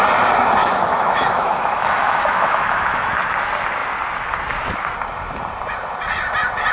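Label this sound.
crow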